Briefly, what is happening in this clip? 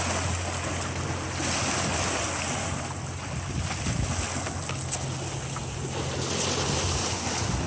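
Surf washing and breaking over the rocks of a jetty, swelling and falling several times, with splashing as a hooked bluefish is dragged through the wash. A steady low hum runs underneath.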